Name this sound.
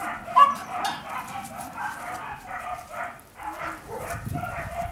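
dog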